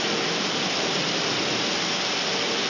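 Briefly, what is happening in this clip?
Car assembly plant machinery noise: a steady mechanical din with faint humming tones and a few sharp metallic knocks.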